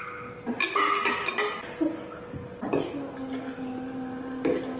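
Clinks and knocks of a stainless-steel thermos flask and a glass being handled, then matcha poured from a glass jug into the flask.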